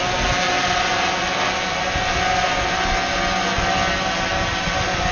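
Steady hiss and hum of an amplified hall's sound system, with a faint steady tone, during a pause in Quran recitation.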